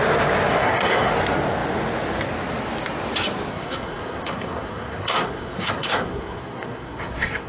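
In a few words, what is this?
grill grate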